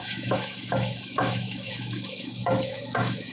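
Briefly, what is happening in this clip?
Wooden spatula stirring chopped garlic frying in oil in a pan: a series of sharp knocks and scrapes against the pan over a light sizzle.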